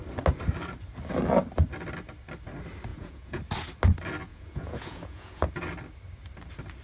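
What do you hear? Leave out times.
Cardboard boxes and foam packaging being handled: irregular taps, knocks and soft rustling and scraping.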